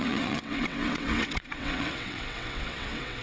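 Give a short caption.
A KTM four-stroke motocross bike's engine heard from the rider's helmet camera, revving up and down hard as the bike rides the track. Its pitch rises and falls, with several louder pulls along the way.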